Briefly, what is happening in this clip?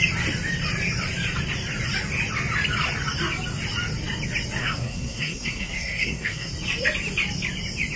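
A flock of young broiler chickens peeping and chirping, with many short high calls overlapping continuously and a few louder calls now and then.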